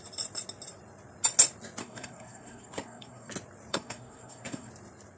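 Metal spoon and plate clicking and scraping against a plastic tub while spices and yogurt are mixed into beef slices for a marinade: scattered faint clicks, the loudest about one and a half seconds in.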